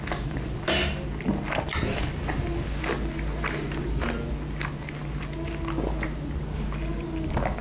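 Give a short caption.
Close-miked mouth sounds of a person chewing food, with scattered sharp wet clicks.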